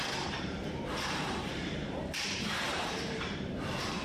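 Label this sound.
thud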